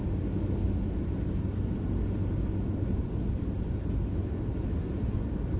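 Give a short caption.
Steady cabin noise of a car cruising on the highway: tyre and engine rumble heard from inside.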